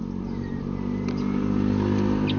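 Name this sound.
vehicle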